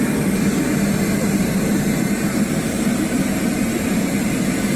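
Steady, unbroken test noise played loudly through a sound truck's loudspeakers while the system's frequency response is measured and tuned.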